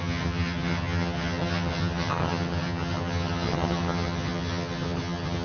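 Mixed freight train of autoracks, boxcars and tank cars rolling past: a steady, loud rumble of the cars with a running clatter of wheels over the rail joints.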